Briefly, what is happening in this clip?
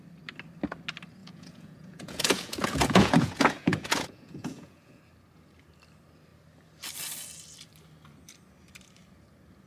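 Handling noises on a fishing boat's deck: a few light clicks.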